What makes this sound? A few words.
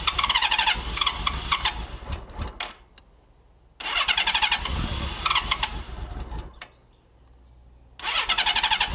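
motorcycle engine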